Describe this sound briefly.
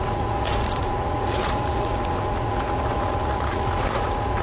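Plastic grow bag crinkling and rustling, with scattered crackling clicks, as a cluster of pioppino mushrooms is handled and pulled free of its block; a steady machine hum runs underneath.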